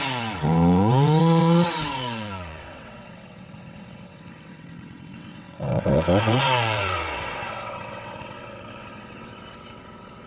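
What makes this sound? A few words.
chainsaw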